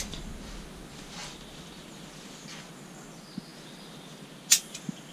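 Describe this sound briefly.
A few sharp clicks and knocks from a climbing harness being buckled and adjusted and its carabiner lanyard handled.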